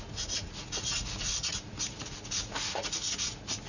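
Pen writing on paper in a series of short, irregular strokes.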